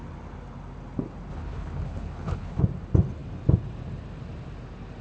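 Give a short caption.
Aerial firework shells bursting: irregular dull booms, some coming in quick clusters of two or three, over a steady low rumble.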